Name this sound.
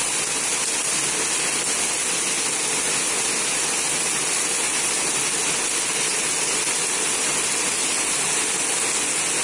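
rain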